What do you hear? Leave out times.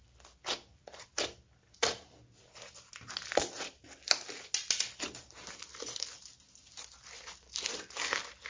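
Hands kneading, squeezing and stretching a lump of slime packed with foam beads, giving quick, irregular crackles and pops.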